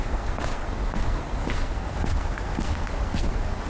Sentier de la Station, Charleroi, België - Roux Railway Tunnel
Walking through the creepy railway tunnel between Roux and the Canal